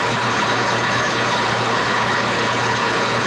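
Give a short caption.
Metal lathe with a geared headstock running steadily at about 890 RPM: a constant hum with steady whining tones over it.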